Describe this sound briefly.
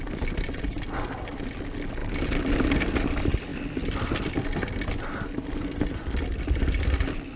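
Diamondback Mission 1 mountain bike descending a dirt trail at speed: tyres rumbling over the ground, with frequent knocks and rattles as it hits bumps and roots, and wind noise on the chest-mounted microphone.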